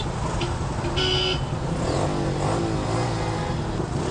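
Motorcycle engines idling in stopped traffic, with a steady low hum, and a short vehicle horn beep about a second in.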